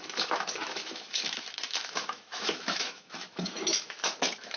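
Plastic packaging crinkling and rustling in quick irregular spurts, with cardboard scuffs, as packaged items are rummaged out of a cardboard shipping box.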